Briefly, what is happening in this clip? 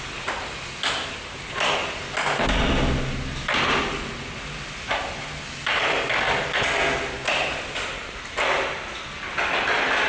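A newly fitted rim door lock being worked by hand: a run of irregular metallic clicks and clacks as its latch and bolt slide, with three heavier thuds from the door.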